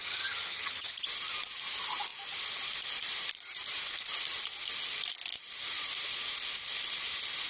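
Small metal screws and a metal resin-vat frame being handled on a wooden table: scattered light clicks and taps over a steady faint hiss, in sped-up footage.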